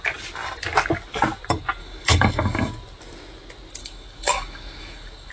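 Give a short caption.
Chicken eggs being cracked one after another against a ceramic bowl.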